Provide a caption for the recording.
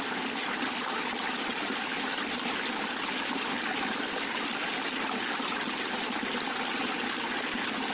stream4 close
recorded with Sony PCM-D50, Tascam DAP1 DAT with AT835 stereo mic, or Zoom H2
close, flow, stream